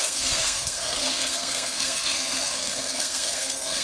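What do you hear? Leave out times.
Stick (shielded metal arc) welding arc crackling and sizzling steadily as a weave bead is run on flat plate.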